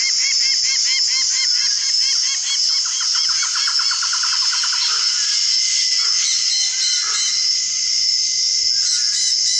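Rainforest ambience from a film soundtrack: a steady high insect drone, with a bird calling in quick repeated notes, several a second, for about the first half, then scattered calls.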